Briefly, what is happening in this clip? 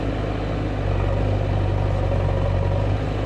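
JCB backhoe loader's diesel engine running steadily as the machine works.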